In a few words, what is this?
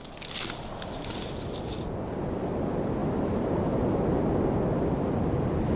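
rumble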